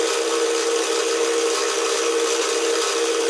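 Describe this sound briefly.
BL250D bench metal lathe running with a steady two-note hum while a turning tool is fed along the outer diameter of a large round workpiece, skimming it smooth.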